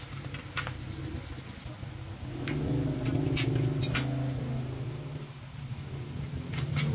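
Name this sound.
engine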